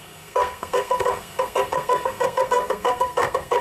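The small electric motor of a DIY linear drive, pulsed by an Arduino to turn the threaded rod in single sensor-disc steps: a faint run of short buzzing ticks, about six a second, beginning about half a second in.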